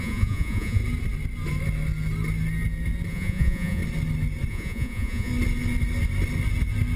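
2013 Nissan Sentra SR's four-cylinder engine and CVT held at high revs, heard from inside the cabin under heavy road and wind noise, with a thin steady whine over it. A low steady hum in the engine note drops away about four and a half seconds in.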